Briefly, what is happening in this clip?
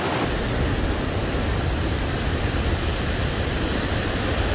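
Loud, steady rush of whitewater from river rapids and a waterfall. It changes tone abruptly several times as the shots cut.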